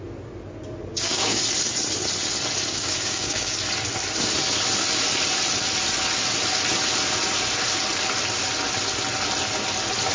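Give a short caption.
Pieces of rui (rohu) fish frying in hot mustard oil in a steel kadai.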